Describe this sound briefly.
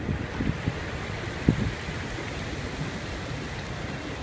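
Steady wash of sea water with wind on the microphone.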